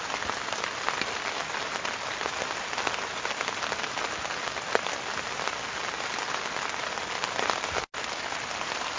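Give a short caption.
Steady rain on a tent fly, heard from inside the tent: an even hiss dotted with many small drop ticks.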